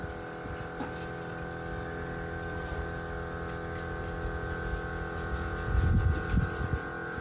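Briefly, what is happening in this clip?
A steady hum made of several held tones.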